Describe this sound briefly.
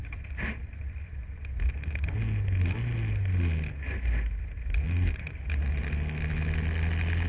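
Renault engine of an open-wheel formula car heard from the cockpit, held at high, steady revs.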